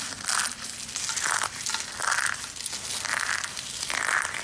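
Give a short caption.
Bars of soap being crushed, giving irregular, dense crunching and crumbling.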